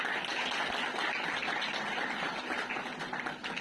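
Audience applauding: many hands clapping, starting suddenly and fading away toward the end.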